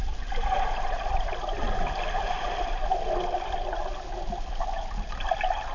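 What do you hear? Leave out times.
Muffled underwater sound picked up by a submerged camera.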